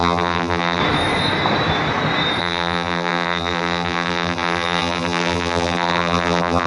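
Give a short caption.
Road traffic at night.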